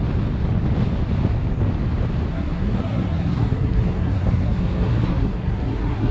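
Steady wind and road noise from a car being driven, a dense low rumble with no distinct tones or knocks.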